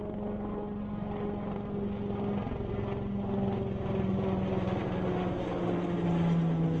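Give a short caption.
Piasecki X-49A compound helicopter flying past at speed: its main rotor and ducted pusher propeller drone with several steady tones that slowly fall in pitch as it goes by. The fall happens again on later passes.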